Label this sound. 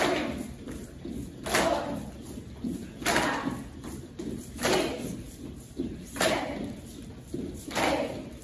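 dance steps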